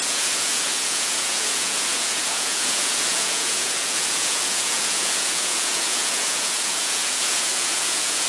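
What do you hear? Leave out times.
Water spray jets of a Sino Star C7 brush car wash machine spraying a car, a steady, even hiss.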